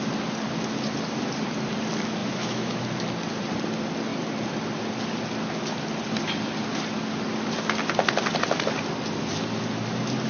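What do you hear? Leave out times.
Steady hiss of rain falling.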